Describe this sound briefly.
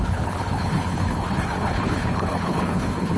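1998 Mack CH60 truck's diesel engine running steadily while it powers the hydraulic hoist that raises its aluminum grain dump body.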